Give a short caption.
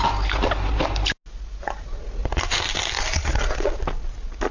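Thin sheets of ice being bitten and chewed: rapid, brittle cracking and crunching.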